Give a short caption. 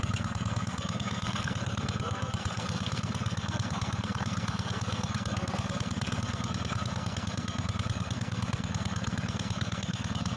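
A small engine-driven water pump running steadily with a fast, even chugging beat.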